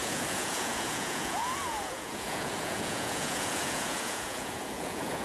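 Ocean surf washing in as a steady rush, with wind on the microphone. A brief high call rises and falls about two seconds in.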